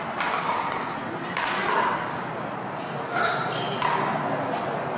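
Pickleball paddles striking the hard plastic ball, two sharp hits about a second apart and a weaker one later, in a large echoing hall, with voices around.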